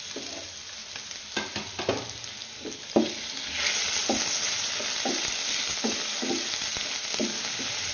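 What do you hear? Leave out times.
Potato matchsticks sizzling in hot oil in a nonstick frying pan, with a wooden spatula knocking and scraping against the pan as they are stirred.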